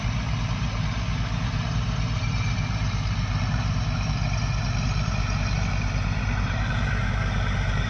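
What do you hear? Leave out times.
Farm tractors' diesel engines running steadily under load while driving rotavators through the soil, a continuous low drone.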